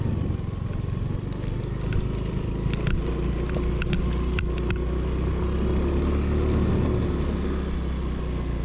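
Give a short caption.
Scooter engine running steadily while riding over a sandy track, with scattered sharp clicks and knocks.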